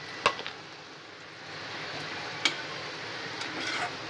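Potato bhajis sizzling as they fry in hot oil in a kadhai. A metal slotted spoon clinks sharply against the pan and plate about half a second in and again near three seconds, as the fried bhajis are lifted out.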